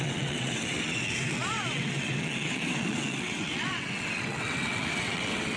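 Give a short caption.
Stearman biplane's radial engine and propeller droning overhead, its pitch drifting slowly up and down as the plane manoeuvres.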